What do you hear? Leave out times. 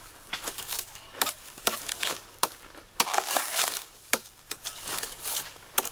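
Coconut being cut with a heavy knife: a series of sharp, irregular chops into the husk, with rasping cuts in between.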